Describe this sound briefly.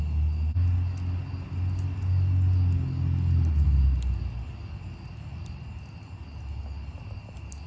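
Wood fire burning with scattered small crackles, over crickets chirping steadily.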